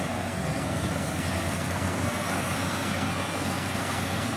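Kubota rice combine harvester cutting rice: its engine runs steadily under load, a constant low hum under a wide, even machinery noise. The engine is the original 688 unit inside a machine fitted out with DC70 parts.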